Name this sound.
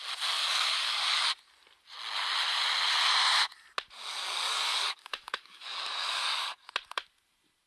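whoosh effect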